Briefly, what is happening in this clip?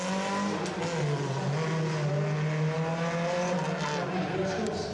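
Rally car engine revving hard on a street stage.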